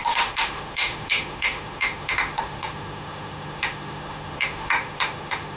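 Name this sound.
milk jug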